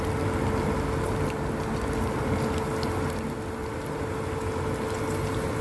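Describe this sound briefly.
Hot oil bubbling and crackling in a small frying pan as rengginang rice crackers fry, over the steady hum of the induction cooktop.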